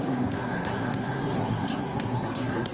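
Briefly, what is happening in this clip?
Small hammer tapping at a gear pattern in a sand mould.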